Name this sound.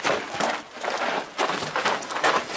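airsoft game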